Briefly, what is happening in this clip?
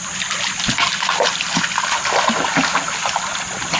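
A dog splashing and pawing in shallow creek water.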